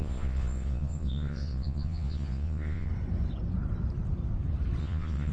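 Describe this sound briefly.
Steady low rumble of wind on the microphone at the shoreline.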